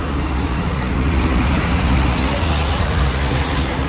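Steady low drone of idling diesel truck engines, with a hiss of outdoor background over it.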